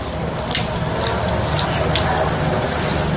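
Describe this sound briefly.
Fingers mixing rice and curry on metal plates: soft wet squishing with a few sharp clicks, over a steady low hum.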